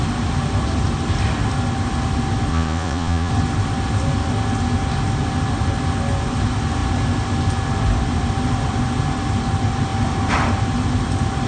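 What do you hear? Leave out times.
Steady low roar of a commercial kitchen's wok range and exhaust hood, with a constant faint whine over it. A few faint knocks come through.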